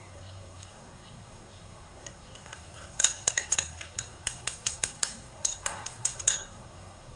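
Metal spoon clinking lightly against a small bowl while stirring a soy sauce, salt and pepper sauce: a run of faint quick clicks, about four a second, between about two and a half and six seconds in.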